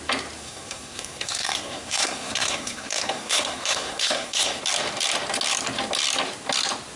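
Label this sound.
ratchet wrench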